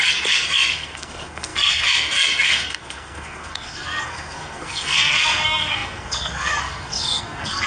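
Birds calling: two runs of rapid, harsh repeated notes, about four a second, then a drawn-out call with several wavering tones about five seconds in, followed by a few fainter calls.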